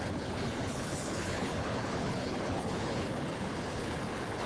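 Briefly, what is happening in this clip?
Intermodal freight train's double-stack well cars rolling past close by: a steady, loud rumble and clatter of steel wheels on the rails.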